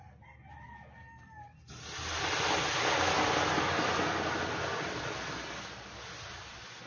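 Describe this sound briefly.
Water poured from a plastic jug into a hot steel wok over a wood fire, hissing as it hits the hot metal.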